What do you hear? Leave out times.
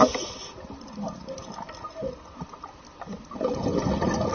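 Scuba diver breathing through a regulator underwater.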